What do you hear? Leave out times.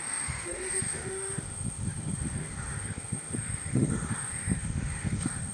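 Crows cawing repeatedly, harsh calls coming in clusters throughout.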